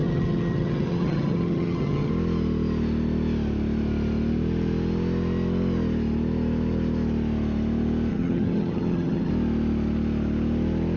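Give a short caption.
ATV engine running under way on a trail, its revs rising and falling with the throttle.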